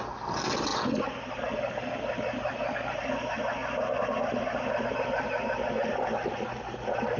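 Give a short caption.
Steam wand of a Farberware Dual Brew espresso and coffee maker frothing milk in a glass mug: steady hissing.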